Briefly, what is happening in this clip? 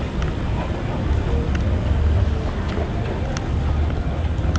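Wind rumbling on the microphone over outdoor street ambience, uneven and low, with a few faint clicks scattered through it.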